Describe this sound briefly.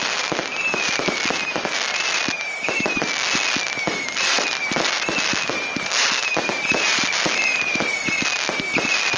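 Fireworks display: a dense, continuous crackle of many small reports from crackling and glitter shells, with bursts of aerial shells.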